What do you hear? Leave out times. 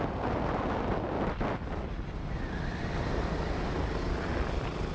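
A 12 hp go-kart engine heard from on board, running hard, its note rising and falling as the kart accelerates and lifts through the corners, with a constant rush of noise over the camera.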